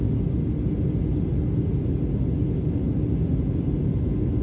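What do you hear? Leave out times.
Steady low roar of a jet airliner's engines and airflow in flight, heard inside the passenger cabin.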